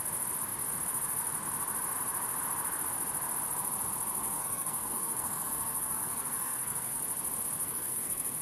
Recorded near a farmhouse with crickets in the garden. In the distance you can sometimes hear cars from a road.
Recorded in Gasel, Switzerland.